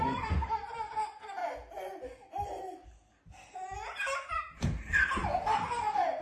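Laughter in repeated bursts, a baby's laughing among it.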